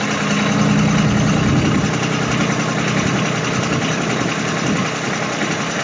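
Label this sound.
tractor engine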